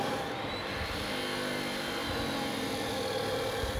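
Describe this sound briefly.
Hitachi abrasive cut-off saw grinding through a square hollow steel tube: the motor's steady high whine over the rasp of the wheel biting the steel. The whine rises briefly a few times as the cut goes on.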